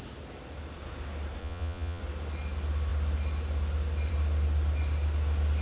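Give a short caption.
Bilevel commuter train pulling in alongside the platform and coming to a stop.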